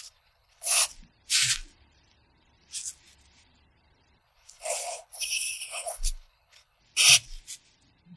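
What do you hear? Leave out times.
Wooden pencil writing on workbook paper: short scratchy strokes in small clusters with brief pauses between them, as hiragana characters are drawn one stroke at a time.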